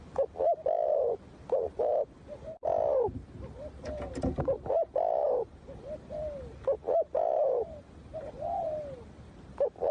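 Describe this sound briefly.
Spotted dove cooing over and over: runs of short, arched coo notes in quick succession with brief pauses between phrases.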